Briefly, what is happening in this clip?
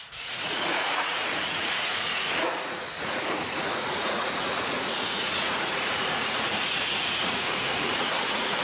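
Pressure-washer water jet spraying onto a car's wheels and tyres, rinsing off foamed wheel cleaner.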